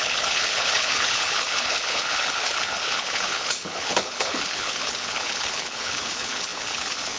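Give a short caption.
Wheat-flour batter pakoras deep-frying in hot oil, a steady loud sizzle.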